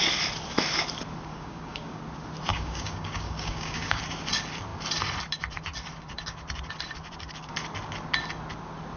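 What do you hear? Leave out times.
Wooden spoon in a ceramic ramekin.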